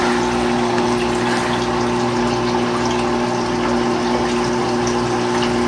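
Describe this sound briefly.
Reef aquarium's pump and water circulation running: a steady hum with water moving over it, unchanging throughout.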